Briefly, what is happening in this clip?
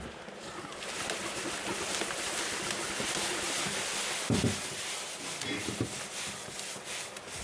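Liquid nitrogen poured into a plastic tub, hissing and boiling off around a submerged rubber toy.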